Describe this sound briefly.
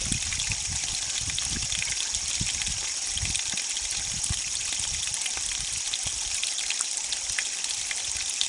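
Small waterfall trickling and splashing into a shallow rocky brook, with a steady high drone of cicadas behind it.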